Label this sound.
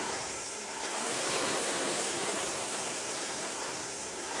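rowing machine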